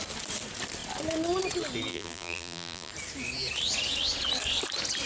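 A freshly caught small fish flopping on dry sandy ground, a string of quick slaps and taps, with birds chirping over it for a while after the middle.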